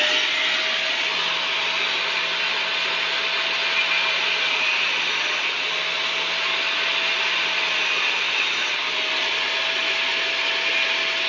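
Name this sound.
angle grinder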